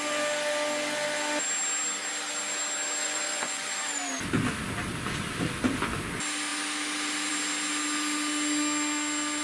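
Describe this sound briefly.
Triton router in a router table running with a cove bit, along with the dust extractor, as a solid ash blank is fed across it to cut a groove.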